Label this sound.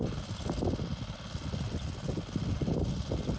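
wind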